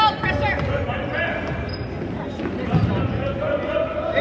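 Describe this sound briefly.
A basketball bouncing on a hardwood gym floor.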